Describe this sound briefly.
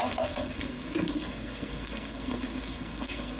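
Sesame seeds, onion and tomatillos sizzling gently in oil in a frying pan on lowered heat, with a steady low hum underneath.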